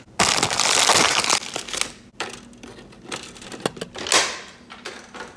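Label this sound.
blaster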